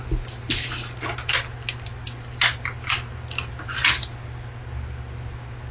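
Paper and cardstock being handled by hand on a cutting mat: a quick series of about eight short, crisp rustles and crackles over the first four seconds, then a pause.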